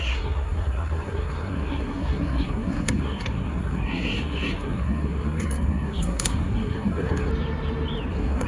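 Steady low rumble with a bird calling three times, about four and a half seconds apart, and a few sharp clicks of a golden retriever's teeth on a dry stick.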